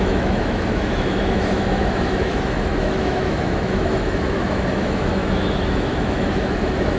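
A Class 69 and a Class 66 diesel locomotive moving off slowly together, their EMD two-stroke V12 diesel engines running with a steady low note.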